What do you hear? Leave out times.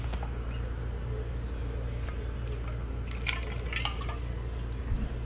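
Low, steady background hum of room noise.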